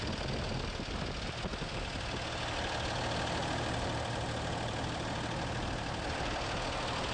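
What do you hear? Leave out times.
1980 Toyota Land Cruiser's 4.2-litre 2F straight-six petrol engine idling steadily, a couple of minutes after a cold start, heard up close from the open engine bay.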